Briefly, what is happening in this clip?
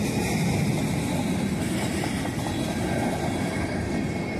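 Freight cars of a passing mixed manifest train (covered hoppers and tank cars) rolling by close up: a steady rumble and rattle of wheels on the rails.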